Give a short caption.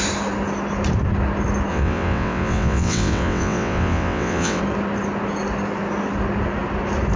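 Toenail nippers snipping through a thick, fungus-infected toenail.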